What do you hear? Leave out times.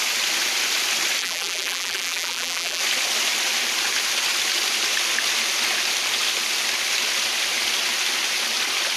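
Waterfall pouring into a pool: a steady, bright rush of falling water with little low rumble, unchanging throughout.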